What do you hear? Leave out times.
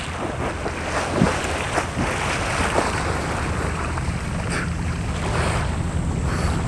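Calm sea water lapping on a pebble shore, with wind noise on the microphone, as a swimmer wades in and dives.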